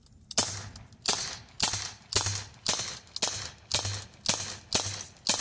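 CO2-powered Glock 19 BB pistol firing ten shots in quick succession, about two a second, starting about half a second in. Each shot is a sharp crack with a short tail.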